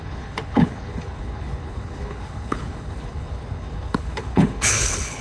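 Tennis ball machine practice on a hard court: two sharp pops, about half a second in and again near the end, the second trailed by a brief hiss, with fainter taps of balls being struck and bouncing in between.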